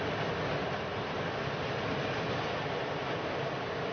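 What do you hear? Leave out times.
Open coal wagons (gondolas) of a PKP Cargo freight train rolling steadily past on the rails.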